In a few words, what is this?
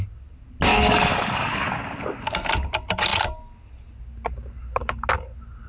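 rifle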